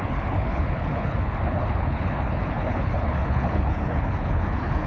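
Wind buffeting the microphone over a steady, low rumble of city traffic.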